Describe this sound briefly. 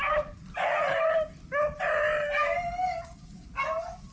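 A pack of rabbit hounds baying on a running rabbit.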